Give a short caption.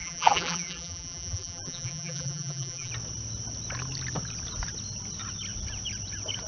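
Steady high-pitched insect drone with scattered small bird chirps.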